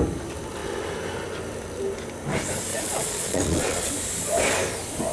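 A long, steady hiss of escaping steam or air from the steam train, starting about halfway through and lasting about two and a half seconds, with a short knock at the start and a louder burst of noise right at the end.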